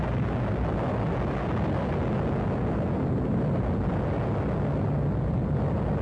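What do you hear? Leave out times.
Deep rumbling roar of an atmospheric nuclear test explosion, loud and steady throughout.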